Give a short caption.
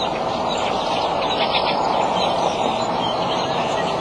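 Small wild birds chirping, with many short high calls scattered throughout, over a steady background hum.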